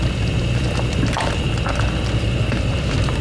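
Wooden spatula stirring vegetables in a pot of simmering broth, with a few short knocks against the pot, over a steady low hum.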